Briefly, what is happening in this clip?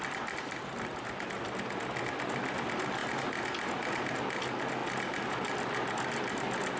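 Homemade tabletop CNC pen plotter running under computer control. Its motors drive the pencil carriage along the axes with a continuous buzzing chatter of fine, rapid steps, which shifts in pitch and loudness each time the moves change.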